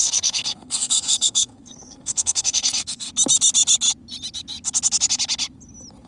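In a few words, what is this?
chickadee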